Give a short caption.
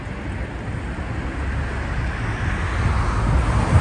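City street traffic: cars passing one after another.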